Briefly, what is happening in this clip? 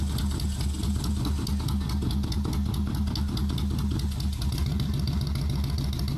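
V-twin cruiser motorcycle engine running loudly through its chrome exhaust pipes with a steady, pulsing firing rhythm.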